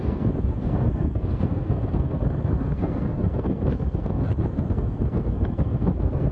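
Storm waves surging and breaking against a concrete seawall, with strong wind buffeting the microphone in a steady, loud rumble.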